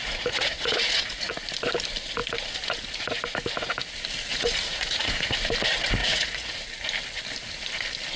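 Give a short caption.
Electric mountain bike rolling fast down a rough dirt-and-gravel trail: tyres crunching and the bike and handlebar-mounted camera rattling over bumps.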